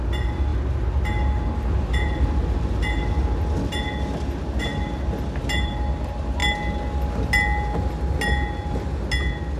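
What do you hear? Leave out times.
Diesel locomotive moving slowly past on its own, its engine rumbling low.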